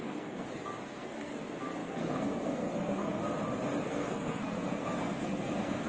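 A heavy dump truck drives through fast-flowing floodwater close by, its engine running under the rush and splash of the muddy water; the noise grows louder about two seconds in as the truck comes alongside.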